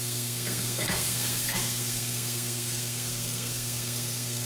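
Cherry tomatoes blistering in butter in a hot frying pan: a steady sizzle, with two light clinks about a half and one and a half seconds in.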